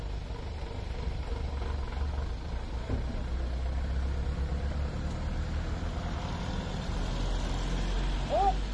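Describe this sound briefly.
A large vehicle's engine idling steadily.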